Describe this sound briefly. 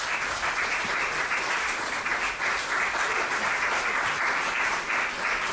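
Audience applauding.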